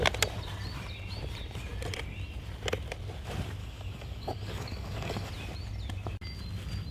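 Rustling and short knocks of gear being handled and packed into a canvas backpack, with feet shifting on dry leaves. Small birds chirp repeatedly in the background.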